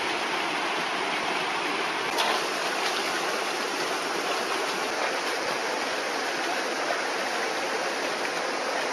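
Shallow stream running steadily over rocks and stones.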